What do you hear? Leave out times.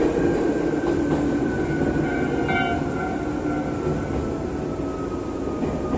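Nagano Electric Railway 8500 series electric train, an ex-Tokyu 8500, running and slowing for a station stop. A steady wheel-and-rail rumble sits under a motor whine that falls slowly in pitch, and the train gets gradually quieter.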